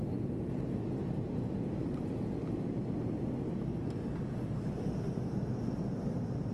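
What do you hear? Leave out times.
Steady engine roar inside the cabin of a McDonnell Douglas MD-80 in its climb after takeoff, from its rear-mounted Pratt & Whitney JT8D turbofans, mostly low and even in level.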